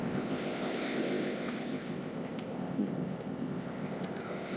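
Surf washing on a rocky shoreline, a steady rushing noise, with some wind on the microphone and a couple of faint clicks.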